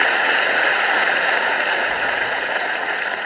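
Tennis crowd applauding after a point, the clapping slowly dying away.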